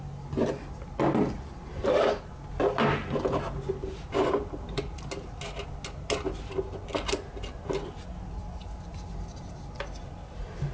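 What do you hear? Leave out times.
Irregular clicks and knocks of spring-loaded alligator-style test clips and a plastic-cased circuit breaker being handled, set down on a wooden desk, and clipped onto the breaker's metal studs.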